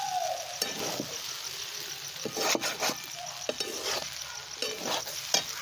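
Metal spatula stirring and tossing noodles and fried chicken in a metal kadai, scraping and clanking against the pan at irregular moments over a light sizzle. A short cry falling in pitch sounds near the start.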